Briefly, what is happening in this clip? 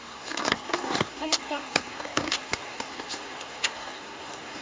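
Close-up crunching of a bite into crispy fried chicken.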